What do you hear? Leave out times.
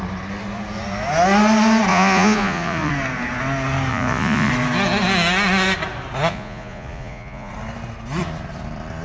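Yamaha YZ125 two-stroke motocross bike revving hard as it rides past on the dirt track.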